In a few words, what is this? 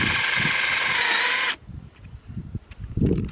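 drill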